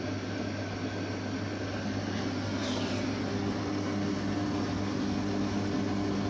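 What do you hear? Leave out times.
Front-loading washing machine in its wash phase: the motor hums steadily as the drum turns and tumbles soapy laundry through the water, with a few brief clicks along the way.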